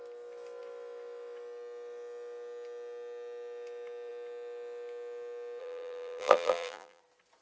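Microwave oven transformer (MOT), rewired for low voltage and high current, buzzing with a steady mains hum under heavy load as it drives current through a short-circuiting nail until the nail glows. About six and a half seconds in there is a loud crackling burst as the nail burns through, the hum stops, and a sharp click follows near the end.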